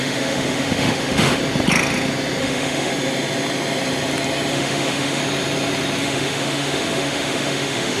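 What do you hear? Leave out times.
Steady background hum and hiss like a fan or air conditioner running.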